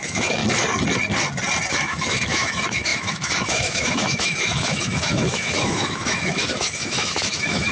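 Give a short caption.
Metal shopping cart being pushed over pavement, its wheels and wire basket rattling continuously with a rough rumble.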